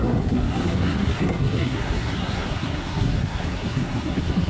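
Radio-controlled speedboat's motor running as the boat planes across open water, under a steady low rumble of wind buffeting the microphone.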